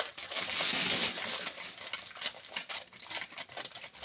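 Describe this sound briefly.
Aluminium foil crinkling and rustling in irregular bursts as hands fold and crimp it closed into packets.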